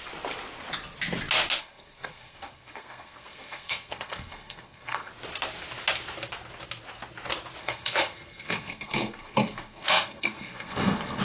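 Wood fire in a stove crackling, with sharp irregular pops, a few of them loud, and a rustle of handling near the end.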